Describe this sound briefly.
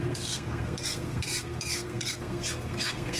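A metal spoon scraping and stirring bubbling coconut cream in a metal pan, in repeated strokes, as the cream cooks down into latik. A steady low hum runs underneath.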